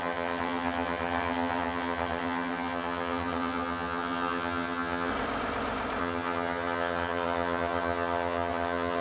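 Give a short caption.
A fishing boat's inboard engine idling steadily, heard up close in the engine room. The sound shifts abruptly in tone a few times.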